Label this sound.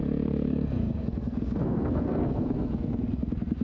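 dirt bike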